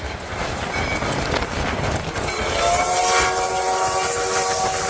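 Steam whistle of locomotive 148 blowing one long, steady blast that starts a little under three seconds in, over the rumble and clatter of the moving train.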